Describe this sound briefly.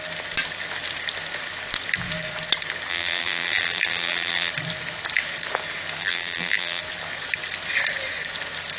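Contact microphones submerged in water pick up ice freezing and defrosting: a faint steady hiss full of irregular crackles and sharp pops, with a few much louder clicks scattered through, the sound in real time.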